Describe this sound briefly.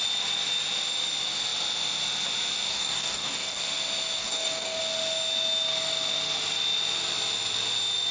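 Spindle of a 1998 Supermax Rebel-8 CNC vertical machining center spinning up.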